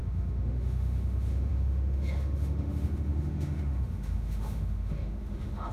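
Diesel engine and drivetrain of an ADL Enviro 400 double-decker bus heard from inside the passenger saloon while the bus is under way: a steady low drone with a faint whine above it. About three and a half seconds in, the deep drone drops away as the engine eases off.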